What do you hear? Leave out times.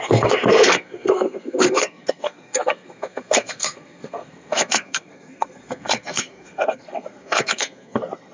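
Small scissors snipping a row of short slits into the edge of a black paper strip, one quick snip after another at an uneven pace.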